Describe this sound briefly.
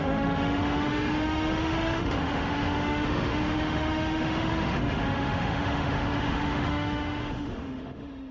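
Twin-turbo Lamborghini Huracán V10 accelerating hard along a straight.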